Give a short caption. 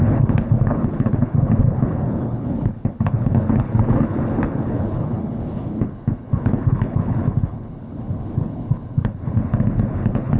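Fireworks going off in a dense, steady run of bangs and crackles, with a few brief lulls.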